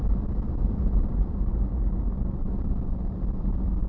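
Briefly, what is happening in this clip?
Car engine heard from inside the cabin, over steady road rumble.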